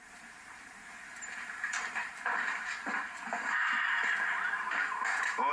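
Television drama sound played through a TV speaker into a room: a faint murmur of background voices that grows louder, with a few light knocks, and a man calling out near the end.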